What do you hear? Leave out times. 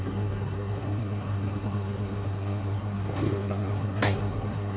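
Steady low hum of a grocery shop's refrigerated display cases.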